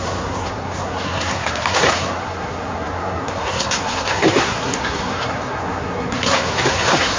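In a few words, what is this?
fish splashing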